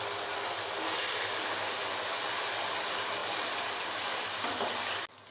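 Frozen, par-fried potato fries sizzling in hot oil on their second fry: a loud, steady hiss that cuts off abruptly near the end.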